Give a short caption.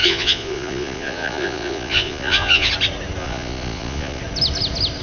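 Wild birds calling at a waterhole.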